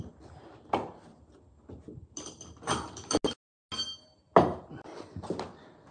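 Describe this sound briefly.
Scattered knocks and thuds from metal carpet-fitting hand tools being handled.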